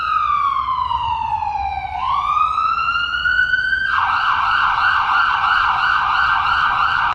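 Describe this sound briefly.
Emergency vehicle siren: a slow wail that rises, falls and rises again.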